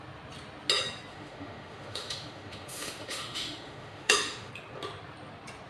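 Spoons and forks clinking and tapping against plates while people eat, a handful of short sharp clinks with two louder ones, one about half a second in and one a little past the middle.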